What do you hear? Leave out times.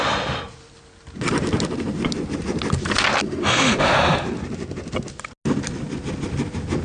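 Heavy, ragged breathing.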